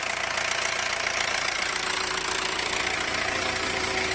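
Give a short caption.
Caterpillar 3054C four-cylinder diesel engine idling steadily with a diesel clatter, running on its freshly refitted injection pump and injectors.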